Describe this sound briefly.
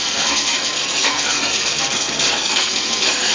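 Electric rebar bending machine running: a steady motor-and-gearbox drone while its turntable bends steel reinforcing bar, with scattered metallic clanks and clicks.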